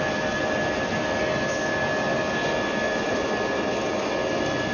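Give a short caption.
Jet engine noise inside the cabin of an Airbus A320 with IAE V2527-A5 engines.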